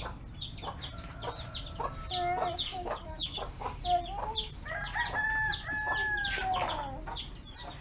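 Chickens: continual short, high peeping calls several times a second mixed with clucks, and a rooster crowing once, a long held call from about five seconds in that falls away at its end.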